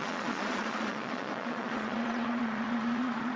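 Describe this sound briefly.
Road traffic noise from cars driving along a street: a steady rush.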